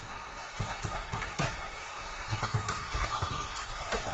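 Typing on a computer keyboard: a run of faint, irregular keystrokes as a string of digits is keyed in, one a little sharper than the rest about one and a half seconds in.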